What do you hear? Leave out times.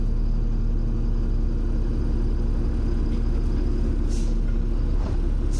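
Cummins ISL diesel engine of a 2006 Orion VII city bus running, its note shifting several times.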